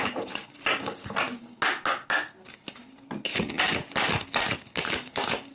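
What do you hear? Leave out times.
A deck of oracle cards being shuffled by hand: a fast, irregular run of crisp card snaps and flicks.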